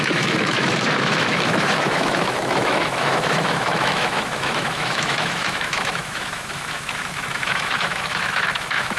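Horse-drawn wooden cart crunching and rattling along a frozen, snowy road with the horse's hooves, loudest about half a second in and fading as it moves away. A single knock on a wooden door comes right at the end.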